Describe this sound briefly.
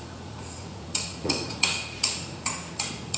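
Metal cutlery clinking and scraping against a plate while food is scooped up: a string of sharp clinks and short scrapes, a brief lull.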